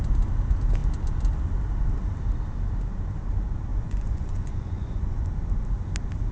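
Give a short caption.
Car cabin noise while driving slowly: a steady low rumble of engine and tyres.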